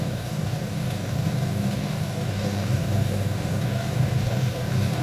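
A steady low mechanical hum, with a faint sizzle of ground cumin frying in the pan.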